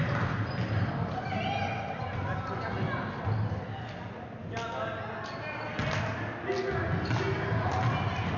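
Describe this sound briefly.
Basketball bouncing on a hardwood gym floor amid indistinct shouting voices, all echoing in a large gym.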